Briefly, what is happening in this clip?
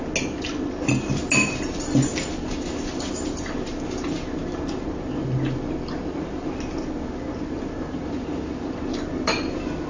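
Metal forks clinking and scraping against salad bowls and plates in short, scattered clicks while two people eat, over a steady low hum.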